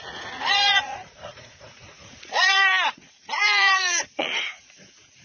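A goat bleating loudly three times, long wavering cries one to two seconds apart, from goats tangled together with one caught by the scrotum on the other's horns.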